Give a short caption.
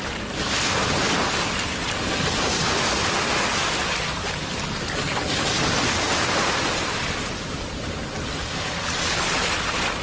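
Sea waves surging and washing in.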